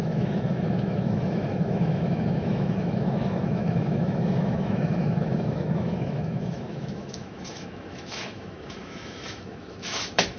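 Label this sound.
hammer on anvil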